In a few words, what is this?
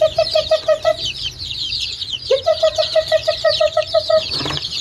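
chickens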